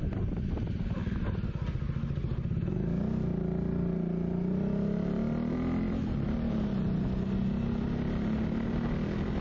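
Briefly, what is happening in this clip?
Motorcycle engine with a noisy exhaust pipe running under way, its pitch rising and falling with the throttle.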